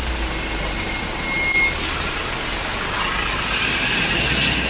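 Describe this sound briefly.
A large vehicle's engine running close by with a low rumble and steady hum.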